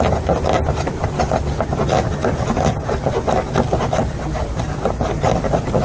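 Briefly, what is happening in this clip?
Gloved hand working deep in a car's engine bay: scraping, rubbing and small irregular clicks and knocks of parts and fittings.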